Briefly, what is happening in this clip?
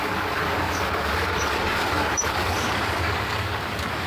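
A milk lorry approaches on a gravel road and pulls up.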